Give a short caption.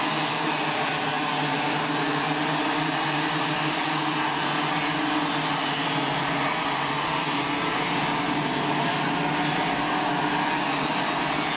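Several Raket-class racing karts' two-stroke engines buzzing together as the pack circulates, a steady drone whose pitches waver slightly up and down.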